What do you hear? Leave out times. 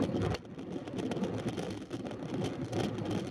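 Wind buffeting the microphone of a Shimano CM-1000 action camera on a road bike riding at speed, mixed with road noise and car traffic close by.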